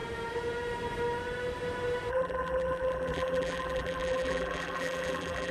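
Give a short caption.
Class 185 (Bombardier TRAXX) electric locomotive pulling away with a train of coaches, its VVVF traction inverter and motors giving a whine of several tones that rises slowly and steadily in pitch as it gathers speed, over the low rumble of the rolling train.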